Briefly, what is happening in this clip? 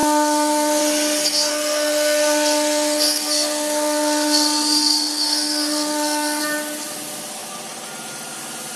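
CNC router spindle with an end mill cutting a pocket into a 12 mm aluminium plate: a steady high whine with a rasping cutting noise that varies as the tool moves through the metal.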